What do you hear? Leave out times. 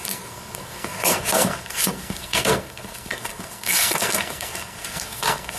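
A knife cutting the seal on a cardboard box, a few sharp clicks and scrapes.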